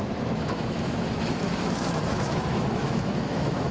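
Volvo motor grader's diesel engine running steadily, a low rumble, as the machine rolls past close by.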